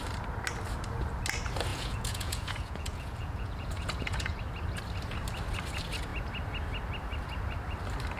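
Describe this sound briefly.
A long extension pole knocks and clicks against rough tree bark as it is worked up the trunk, over a steady low rumble.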